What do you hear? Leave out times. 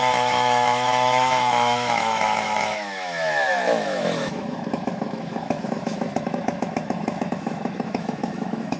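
Stihl chainsaw running at high revs, cutting coconut wood.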